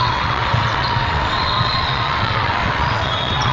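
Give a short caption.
Busy, echoing din of a large hall of volleyball courts: balls being struck and bouncing over a steady haze of distant voices, with brief high-pitched tones coming and going.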